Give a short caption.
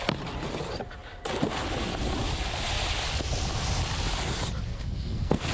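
Wind rushing over the snowboarder's camera microphone and the board sliding over snow, loud and steady throughout.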